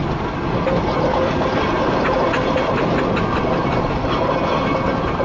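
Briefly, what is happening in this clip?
Steam roller running under way: a steady hiss of steam with faint, fairly regular exhaust beats.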